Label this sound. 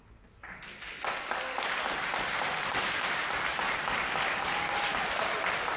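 applause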